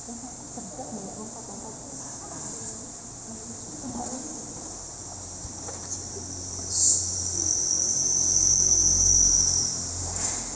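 Insects chirring in a steady high-pitched trill that swells about six and a half seconds in and holds for about three seconds before easing, with a brief sharp hiss as it rises.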